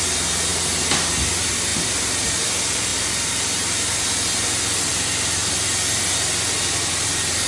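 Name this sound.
spray gun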